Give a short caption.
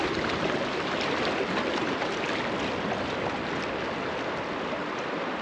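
Rushing water of a shallow river riffle splashing around a kayak as it runs through.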